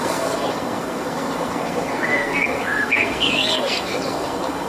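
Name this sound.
songbirds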